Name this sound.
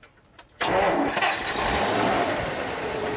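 car engine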